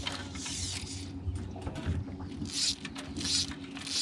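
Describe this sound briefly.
Fly line being pulled off a fly reel in a series of quick hand pulls, each giving a short rasping buzz.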